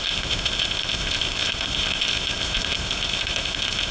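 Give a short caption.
Dense, steady crackling of countless tiny sharp clicks heard underwater on a rocky reef, the crackle typical of snapping shrimp.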